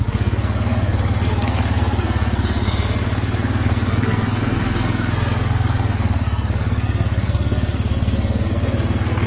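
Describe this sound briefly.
Small engine of a ride-on vehicle running steadily at low speed with an even pulse.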